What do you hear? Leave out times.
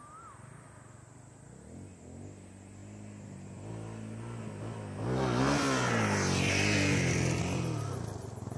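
A Honda CRF250L dirt bike's single-cylinder four-stroke engine rides away and fades.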